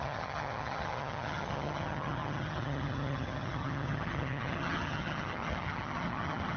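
1964 Peugeot 404 convertible with a swapped-in BMW engine driving slowly at low revs, its engine hum growing louder as it comes closer, over a steady wash of street traffic.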